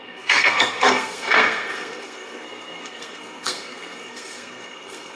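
A quick run of clattering knocks lasting about a second, sounding like something hard and metallic, followed a couple of seconds later by one sharp click.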